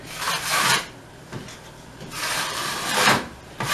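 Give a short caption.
Metal putty knife scraping as it spreads joint compound across a plaster wall: about four long smoothing strokes, with a shorter one in between.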